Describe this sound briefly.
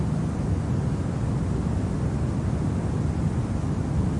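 Steady pink noise played for sleep: an even, unbroken rush with most of its weight in the low end and no changes.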